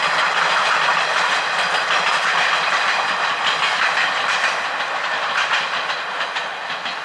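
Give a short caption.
Mooka Railway's C12 66 steam tank locomotive with 50-series coaches passing by, its wheels clacking over the rail joints in a quick, steady rhythm.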